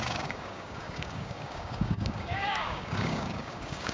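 Hoofbeats of several horses moving together on sand footing, a run of soft, irregular thuds. About two and a half seconds in, a horse gives a short whinny that falls in pitch.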